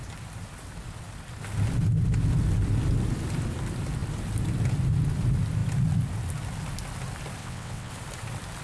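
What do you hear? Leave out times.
Steady rain falling.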